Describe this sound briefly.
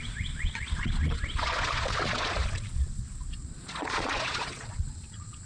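Water splashing beside a kayak as a hooked smallmouth bass is fought to the boat.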